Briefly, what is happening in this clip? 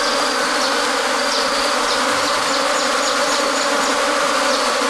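A honey bee swarm buzzing in a steady, dense hum, the bees stirred up as their cluster on the branch is brushed by hand into a hat.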